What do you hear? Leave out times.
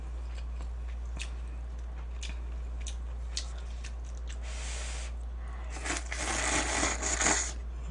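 Close-up eating sounds.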